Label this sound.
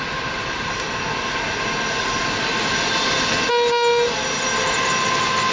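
freight train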